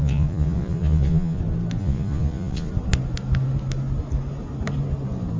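Split firewood logs burning in an open fire: sharp crackles and pops, about a dozen scattered irregularly, over a steady low rumble.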